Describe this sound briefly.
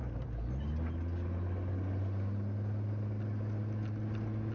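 Off-road 4x4's engine running loud and steady under load on a rough trail. Its pitch dips and comes back up as the throttle is eased and reapplied.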